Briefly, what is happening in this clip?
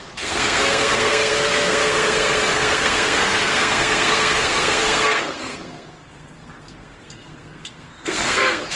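Pressure washer running, its pump motor humming steadily under the hiss of the water jet spraying onto an air-conditioner condenser coil to rinse the dirt out of the fins. It goes in three long spells with short breaks between.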